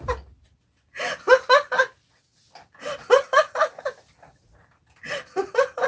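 A woman laughing hard in four separate bouts, each a quick run of ha-ha pulses.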